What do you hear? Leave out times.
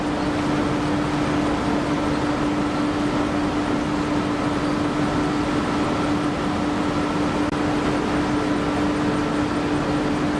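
Vibrating tea-screening machine running with a steady mechanical drone and a constant low hum.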